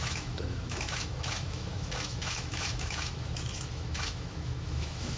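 A dozen or so short, sharp hissing bursts in quick, irregular succession, stopping a little after three and a half seconds in, over a steady low hum: the forced breaths of a strongman straining to bend a #2 horseshoe gripped in his teeth.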